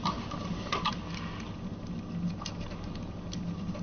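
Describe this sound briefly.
Small screwdriver driving the hard drive mounting screws into a sheet-metal PC case.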